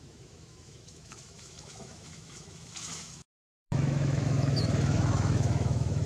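A motor vehicle engine running steadily with a low hum, faint at first, then much louder after a brief dropout about three and a half seconds in.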